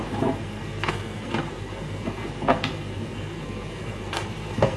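Scattered light knocks and clicks as pieces of fingerroot are handled and dropped into a pot of simmering dried chillies, over a steady low hum.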